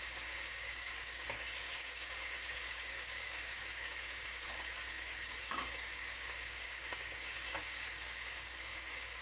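Eggplant frying in oil in a frying pan over a gas burner, a steady sizzle, with a few light knocks of a wooden spatula against the pan.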